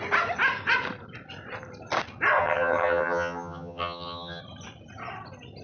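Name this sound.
dog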